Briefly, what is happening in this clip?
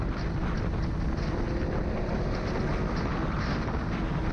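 Yamaha sport motorcycle's engine running at speed under heavy wind noise on the microphone.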